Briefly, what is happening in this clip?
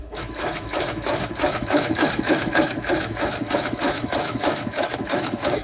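Famas 224 TK shoe-sole sewing machine stitching round a shoe's sole in four fast runs of rapid, even stitches, with short stops between them.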